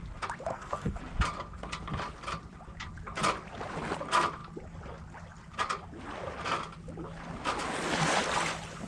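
Water lapping and slapping against a sailboat's hull in irregular small splashes, with a longer wash of water about seven and a half seconds in, over a faint steady low hum.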